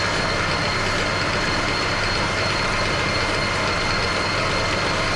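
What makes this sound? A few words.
lathe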